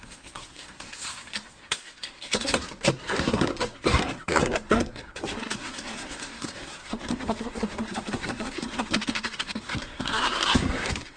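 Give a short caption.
Dishwashing in a stainless steel sink: rubber-gloved hands handling and scrubbing a plastic takeout container, with irregular clatter and splashing.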